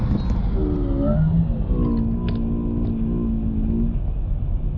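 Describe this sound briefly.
Steady rumble of engine and road noise from inside a moving vehicle on a concrete road.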